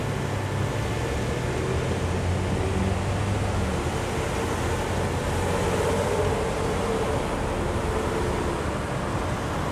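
City street traffic: a steady wash of vehicle engine and road noise, with a low engine drone in the first few seconds and a higher engine note around the middle.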